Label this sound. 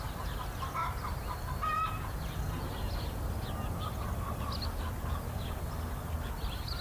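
chicken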